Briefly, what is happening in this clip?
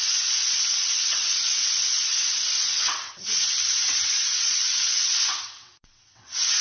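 Pressure cooker venting steam in a loud, steady hiss, with a few brief breaks.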